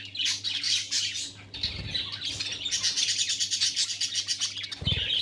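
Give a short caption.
Several budgerigars chattering and chirping together in a continuous warbling twitter.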